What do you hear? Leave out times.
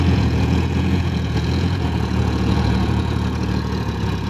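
Sonalika tractor's diesel engine running steadily under load as it churns through deep, flooded paddy mud, its pitch rising and falling a little as it works.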